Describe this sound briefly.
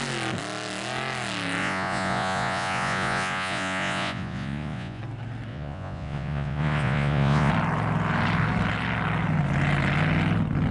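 Mud truck's engine revving hard, its pitch repeatedly rising and falling as the throttle is worked.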